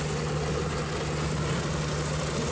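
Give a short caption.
Heavy diesel engines of beet-harvesting machinery running steadily.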